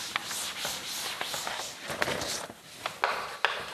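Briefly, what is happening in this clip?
A cloth rubbing across a chalkboard in repeated swishing strokes as the board is wiped clean.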